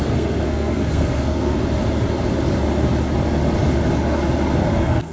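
Diesel engine of a fishing boat with outrigger booms running as it motors across the bay: a steady low rumble. It cuts off suddenly near the end.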